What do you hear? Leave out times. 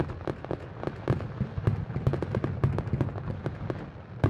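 Fireworks display.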